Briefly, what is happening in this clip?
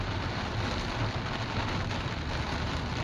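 Moderately heavy rain drumming on the car's roof and windshield, heard from inside the cabin as a dense, steady hiss, with a low steady rumble underneath from the moving car.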